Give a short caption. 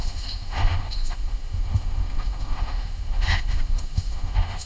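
Hands and climbing shoes scuffing, scraping and tapping against the rock in irregular short strokes as a climber moves up an overhang, over a steady low rumble on the body-worn camera's microphone.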